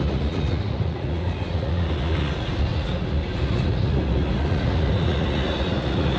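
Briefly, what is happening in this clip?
Double-stack intermodal freight train passing at trackside: the steel wheels of its container-laden well cars rolling on the rails in a loud, steady rumble.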